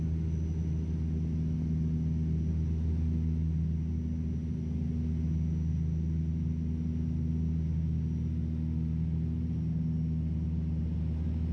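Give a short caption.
Steady drone of an ATR 72-200's turboprop engines and propellers heard from inside the passenger cabin during the landing approach: a loud, even low hum made of several held tones, with a faint high whine above it.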